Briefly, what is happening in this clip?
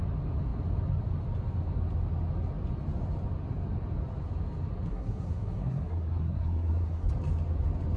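In-cab drone of a 2012 Toyota Tundra with the 5.7-litre V8 cruising on a winter road: a steady low mix of engine and tyre noise on snow tyres.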